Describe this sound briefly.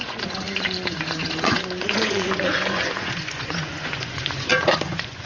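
Potato pakoras deep-frying in hot oil in a kadhai, a steady sizzle, with a few sharp clinks of the metal slotted spoon against the pan and steel plate as the fried pakoras are lifted out.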